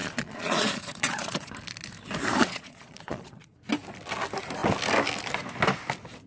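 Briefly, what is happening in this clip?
Irregular crinkling and rustling of packaging being handled.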